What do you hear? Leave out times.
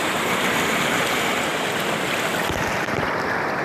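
Steady rush of muddy floodwater in a swollen stream in spate, an even noise.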